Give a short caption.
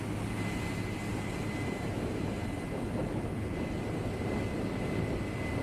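Case IH AFX8010 combine harvester running while it harvests barley: a steady engine and machinery drone with a constant high whine.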